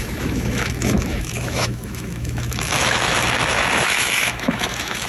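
Soft crinkling and crackling from a sponge squeezed in rubber-gloved hands, turning into a steadier hiss a little past halfway, with one sharp click.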